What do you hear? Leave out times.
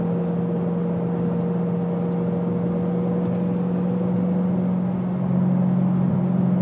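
BMW E92 M3's 4.0-litre V8 running through an aftermarket Agency Power exhaust, Fabspeed X-pipe and high-flow catalytic converters, heard inside the closed cabin as a steady low drone at cruising revs.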